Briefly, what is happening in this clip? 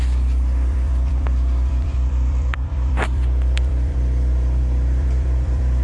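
A boat's motor running steadily under way, giving a loud, unchanging deep drone with a hum of steady tones above it.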